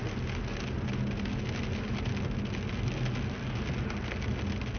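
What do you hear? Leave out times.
Inside a car driving on a rain-soaked road: a steady hiss of tyres on wet tarmac and rain on the windscreen over a low engine and road hum.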